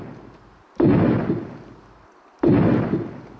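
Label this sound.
door knock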